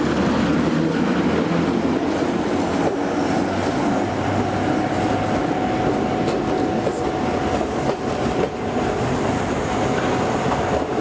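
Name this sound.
electric locomotive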